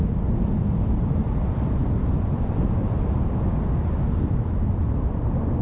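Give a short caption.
Steady low wind rumble on a car-mounted GoPro's microphone, mixed with the road and engine noise of the car driving.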